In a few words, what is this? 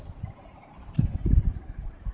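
frying pan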